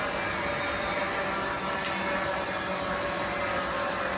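MSP-1300 single-arbor multi-rip circular saw running steadily as it rips stacked HDF hardboard sheets into strips. Its hum carries a few faint steady tones, and there is one sharp click about two seconds in.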